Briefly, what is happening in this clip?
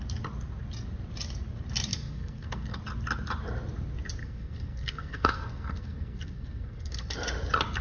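Shiba Inu puppy crunching dry kibble from its bowl, with irregular crunches and clicks all the way through.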